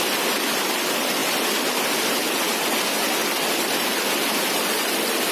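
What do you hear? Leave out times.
Steady rush of a rocky forest stream and a small waterfall pouring into a pool.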